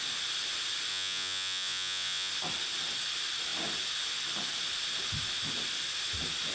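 Steady hiss of room tone and recording noise, with a few faint, soft low thumps.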